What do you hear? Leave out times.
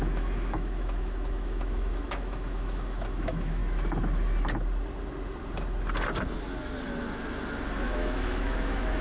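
Car engine idling, heard from inside the cabin: a steady low rumble with scattered faint clicks.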